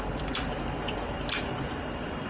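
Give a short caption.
Close-up chewing and biting of rice and curry eaten by hand, wet mouth sounds with scattered sharp clicks and occasional crunches.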